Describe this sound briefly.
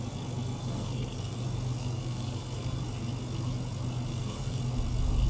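Small circulation pump and ultrasonic cleaner running together: a steady motor hum with water circulating through plastic tubing, plus a few faint ticks.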